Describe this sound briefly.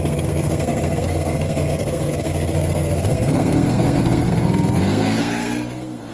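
Twin-turbo Camaro drag car's engine running and revving hard in the staging lanes, its pitch rising and falling.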